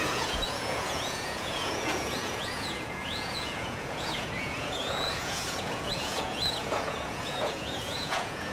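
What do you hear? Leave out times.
Radio-controlled stadium trucks racing on a dirt track, their motors giving many short high whines that rise and fall in pitch as the drivers work the throttle, over a steady background of track noise and voices.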